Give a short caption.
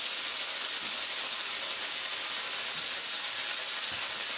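A heated metal ball sizzling steadily as it melts its way down into a block of butter.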